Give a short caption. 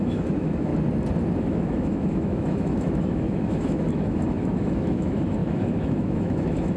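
Airbus A320's jet engines at take-off thrust heard from inside the cabin over the wing, a loud steady rush with a low rumble from the wheels on the runway during the take-off roll.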